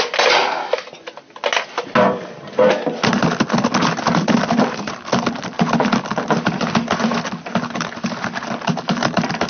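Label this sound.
clicking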